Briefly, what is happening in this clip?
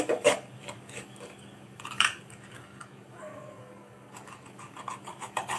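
Kitchen knife cutting through fresh green bell peppers (capsicum), crisp cuts and crunches coming in several short clusters. A low steady hum runs underneath.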